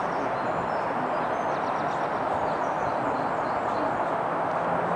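Steady rumble and low hum of a train nearby, unchanging throughout, with a few faint high chirps above it.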